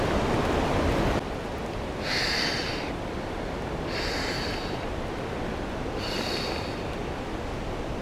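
Three breaths blown by mouth into the valve of an inflatable camping pillow, each a breathy rush about a second long. Wind noise on the microphone dies away about one and a half seconds in.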